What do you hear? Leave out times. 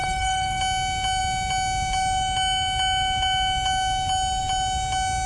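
Railway level-crossing warning siren sounding one unbroken high tone over the low rumble of idling motorbikes and cars waiting at the crossing.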